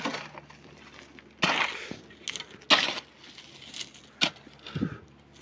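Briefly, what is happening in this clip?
Dry, stony earth being dug with a short-handled hand tool.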